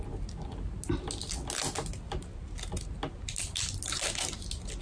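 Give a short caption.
Crinkly packaging being unwrapped and handled by hand.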